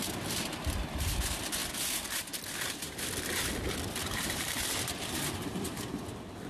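Fish cooking on the fire, crackling and sizzling with irregular sharp pops.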